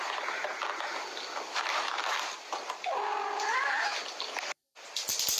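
A kitten meowing once, a single drawn-out call about two and a half seconds in, over a loud steady background noise. Near the end the sound drops out briefly, then a few low knocks follow.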